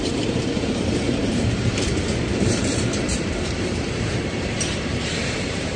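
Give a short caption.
Freight train of tank wagons rolling past at close range: a steady rumble of wheels on rails with repeated clicks and clatter from the wagon wheels.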